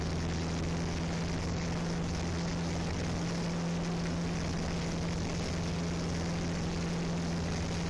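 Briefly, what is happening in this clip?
Light aircraft engine and propeller droning steadily in flight, heard from inside the cabin: a loud, even drone with a deep hum that does not change.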